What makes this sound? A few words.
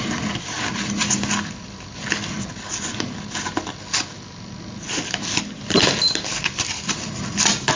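foil wrapper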